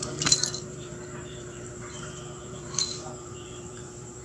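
Small bell on a cat's collar jingling briefly as the cat moves, twice: about half a second in and again near the middle. A faint steady hum runs underneath.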